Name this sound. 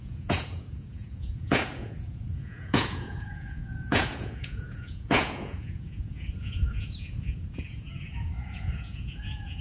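knocking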